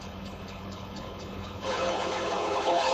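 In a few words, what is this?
train horn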